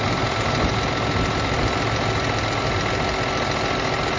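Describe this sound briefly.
Scania truck diesel engine idling steadily, heard close up at the open engine bay, with a thin steady high whine over the running.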